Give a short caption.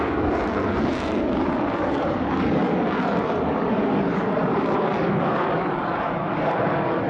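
F-16 Fighting Falcon jet flying overhead at a display: loud, continuous jet noise with a slow sweeping, phasing whoosh as the aircraft moves across the sky.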